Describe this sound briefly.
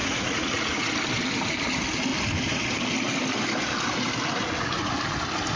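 Stream water rushing and splashing through a narrow rock channel into a pool: a steady rushing noise.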